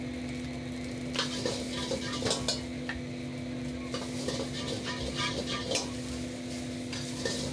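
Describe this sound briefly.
Metal ladle scraping and knocking against a wok while stir-frying fried rice over a gas flame, with sizzling.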